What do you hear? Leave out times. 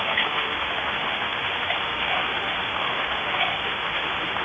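Steady rain falling, a dense even patter with now and then a single louder drip.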